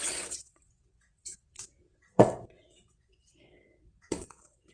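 A short hiss of something being poured from a glass into an aluminium pot of sliced zucchini. Then quiet kitchenware handling: a sharp knock about two and a half seconds in, a few light clicks and clinks, and a softer knock near the end.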